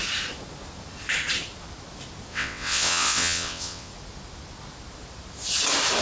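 Large sheet of drawing paper rustling in a few short bursts as it is handled and lifted off a flip-chart board. The loudest rustle comes about three seconds in.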